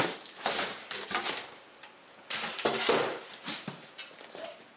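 Cardboard boxes handled: an inner box slid and lifted out of a larger shipping carton, cardboard scraping and rubbing in several short bouts, the loudest about three seconds in.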